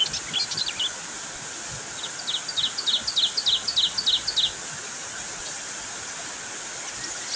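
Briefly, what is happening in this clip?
Steady rain falling on a mango tree's leaves, a constant even hiss. Over it, small birds call in quick high chirps.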